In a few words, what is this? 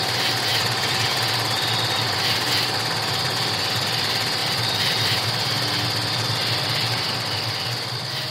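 hiss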